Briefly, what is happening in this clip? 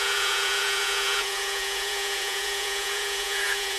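Metal lathe switching on and running, its motor and drive giving a steady whine as the spindle turns a small steel part in a three-jaw chuck.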